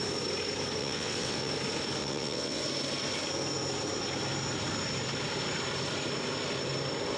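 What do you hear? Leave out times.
BNSF GE diesel locomotives running past with a freight train, engines rumbling under a steady high-pitched squeal from the wheels on the rails.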